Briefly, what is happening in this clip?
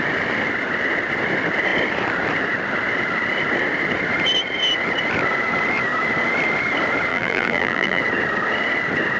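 Airflow rushing over a hang glider in flight, heard as loud steady wind noise on the camera with a high whistle that wavers slightly in pitch.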